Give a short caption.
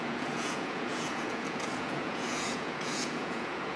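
Short scratchy strokes of dry, unfired clay being scraped and smoothed on a small cup, a dusty job, about a dozen strokes spread irregularly over a steady background hiss.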